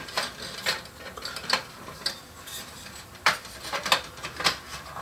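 Plastic toy silverware clicking and clattering as it is dropped into the plastic silverware cup of a Kenner Easy Wash toy dishwasher rack: light, scattered taps at irregular intervals, with a low bump near the end.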